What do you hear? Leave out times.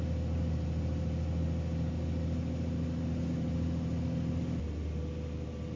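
Vehicle engine and road noise heard from inside the cabin while driving, a steady hum that shifts pitch a couple of times.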